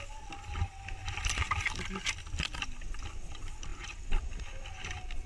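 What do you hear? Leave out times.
Motorcycle crash.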